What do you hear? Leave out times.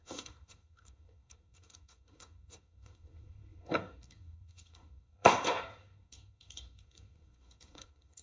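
Hand tools on a scooter engine's cylinder head: scattered metal clicks and knocks.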